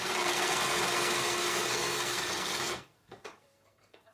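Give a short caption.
A 12-volt four-wheeler (ATV) winch motor runs with a steady whine while lowering a hung wolf carcass.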